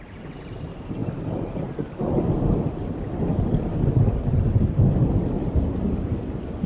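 Heavy rain with a roll of thunder that rumbles in about two seconds in, peaks midway and eases off near the end.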